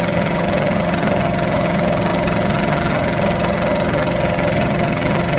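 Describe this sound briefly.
Small air-cooled single-cylinder petrol engine of a wooden 'robin' river boat running at a steady cruising speed while the boat is underway.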